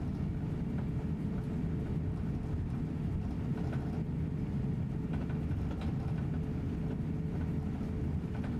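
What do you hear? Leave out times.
Steady cabin noise inside a taxiing Airbus A350-900: a low rumble from the engines at taxi power and the wheels rolling on the taxiway, with a steady hum on top.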